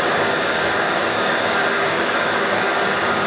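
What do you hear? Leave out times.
Milling machine running steadily with a shell end mill taking a pass across a potato in the vise: an even mechanical whine with a hiss over it.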